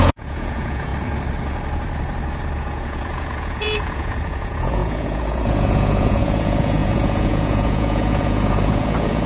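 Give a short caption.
Diesel engine of a JCB 3DX backhoe loader idling steadily. It is heard close up at the engine bay first.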